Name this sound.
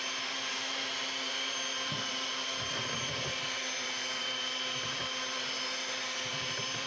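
hand mixer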